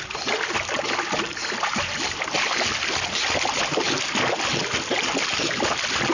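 Rapid, continuous water splashing and churning as a Staffordshire terrier puppy paddles hard with her legs in a pool, held up by her front legs.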